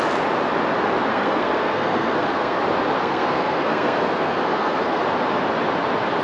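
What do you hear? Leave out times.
Strong wind blowing steadily across the microphone: an even rushing noise with no breaks.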